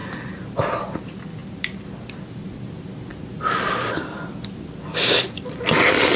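A person slurping ramen noodles in through the lips, loudly, in a short burst and then a longer one near the end, after a softer breath over the noodles about three and a half seconds in. A few light clicks of chopsticks against a ceramic bowl come before.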